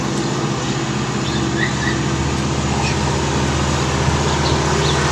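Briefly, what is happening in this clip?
Distant SD80 diesel locomotive leading a loaded iron-ore train, its low engine drone growing steadily louder as the train approaches. A few short high chirps sound over it.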